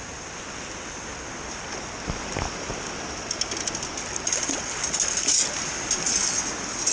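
Shallow bay water sloshing and lapping around wading legs, with a run of small crisp splashes and trickles in the second half.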